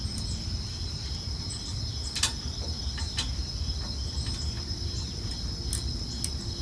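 Steady high-pitched insect chorus, with a few faint metallic clinks of a steel safety chain being handled on a trailer-hitch extension bar, the clearest about two seconds in.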